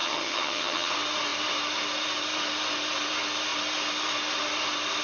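A small electric kitchen-appliance motor, blender-like, running at a constant speed with a steady whine.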